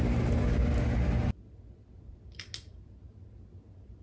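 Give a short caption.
Air-conditioner outdoor condenser unit running.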